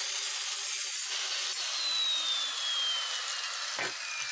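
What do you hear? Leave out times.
Angle grinder fitted with a nearly worn-out flap disc, grinding the corners of a metal tractor drawbar.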